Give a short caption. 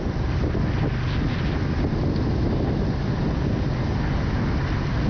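Motorcycle riding along at a steady speed: a constant low engine hum under heavy wind noise buffeting the microphone.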